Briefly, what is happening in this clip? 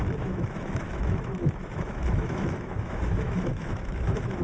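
Thunderstorm downpour: heavy rain pouring, with strong wind gusts buffeting the microphone and a deep rumble underneath.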